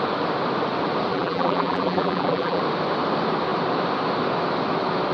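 Steady rushing air noise from a running ceiling fan blowing across the microphone, even and unbroken.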